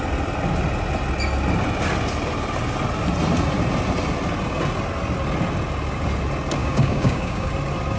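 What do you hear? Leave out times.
Diesel engine of a Ginove Rotopac side-loader garbage truck.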